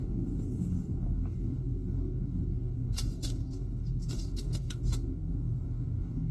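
Light clicks and ticks of metal tweezers picking through small gold nuggets in a plastic weigh tray: a couple near the start, then a quick cluster about halfway through, over a steady low hum.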